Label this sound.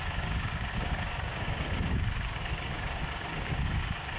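tractor engine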